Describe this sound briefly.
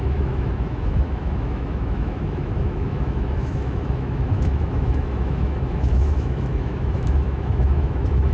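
Steady low rumble of road and engine noise inside a car driving at highway speed.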